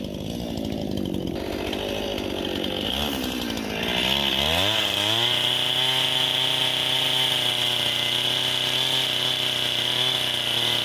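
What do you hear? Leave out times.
A small petrol engine on a power tool revving up and dropping back several times.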